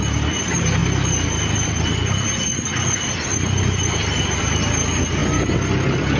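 John Deere tractor's diesel engine running as its front-loader bucket is pushed into a pile of crusher dust and lifted, with a steady high-pitched squeal over it.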